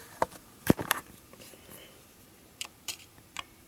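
A handful of short, sharp metal clicks and taps as a tool presses against a freshly fitted snap ring on an engine shaft, testing whether the ring is tight and won't spin. The loudest click comes about a second in, and three lighter ones come near the end.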